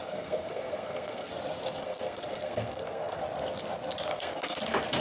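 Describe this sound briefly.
A cat eating from a bowl of dry kibble and canned food.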